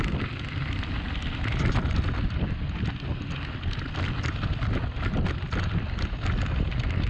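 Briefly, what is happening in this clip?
Mountain bike ridden along a dry dirt trail: steady wind rush over the microphone with tyres rolling on dirt and loose gravel, and frequent clicks and rattles from the bike and kicked stones.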